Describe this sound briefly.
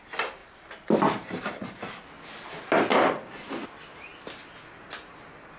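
Several short, loud scraping strokes on wood.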